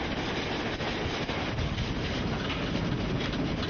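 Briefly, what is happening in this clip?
Steam locomotive running along the line, a steady loud rumble of wheels on the rails heard close up from the engine.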